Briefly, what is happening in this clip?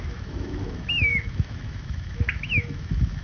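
Peachick peeping.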